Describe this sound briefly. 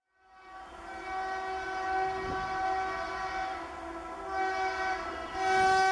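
Indian Railways electric locomotive's air horn sounding in a series of long blasts as it approaches, the last blast dropping in pitch as it passes.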